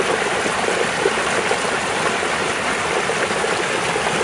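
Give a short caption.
Small rain-swollen mountain creek rushing and splashing steadily down a rocky bed in little cascades.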